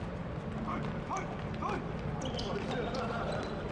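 Short shouted calls from players and onlookers over a steady background din, with light thuds of a football being dribbled and kicked on a hard court surface.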